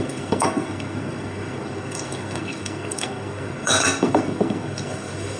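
Steel spoon stirring gram-flour batter in a stainless steel bowl, with a few light clinks of spoon on bowl and a sharper metal clink about three and a half seconds in.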